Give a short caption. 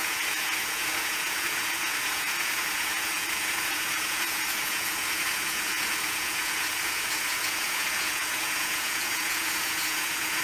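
Rose engine lathe's motorized high-speed cutter running and cutting an African blackwood workpiece.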